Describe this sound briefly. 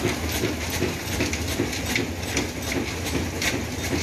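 Old single-cylinder Ruston diesel engine running at a steady pace.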